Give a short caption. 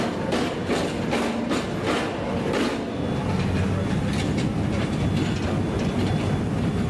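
SANY SR150C rotary drilling rig's diesel engine running steadily.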